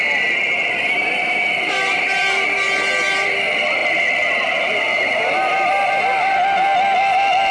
Protests in Zagreb, 3 March (4) - against the corrupted neoliberal system
marching towards the crucial locations of power: the National bank, the headquaters of the ruling conservative party, national television, newspapers, police, powerfull corporations...
City of Zagreb, Croatia, 3 March 2011